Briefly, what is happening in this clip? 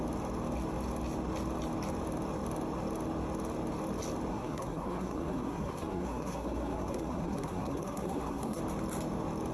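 Steady low machine hum in the kitchen, with a few light clicks and knocks from a knife and fish being handled on a cutting board.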